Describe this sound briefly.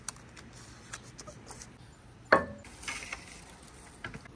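Marbles and wooden balls rolling down a water marble run, giving scattered sharp clicks and knocks as they drop and strike the track.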